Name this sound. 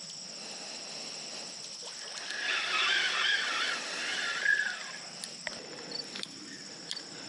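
wading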